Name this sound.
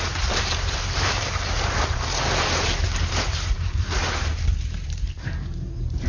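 plastic sack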